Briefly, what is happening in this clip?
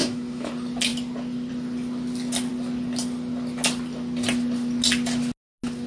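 Close-up eating sounds: chewing crispy fried chicken, with scattered crunches and mouth clicks.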